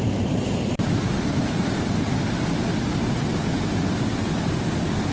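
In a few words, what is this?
waterfall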